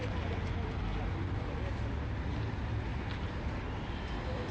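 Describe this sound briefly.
Steady city traffic rumble from the surrounding streets, with faint, indistinct voices of people some way off.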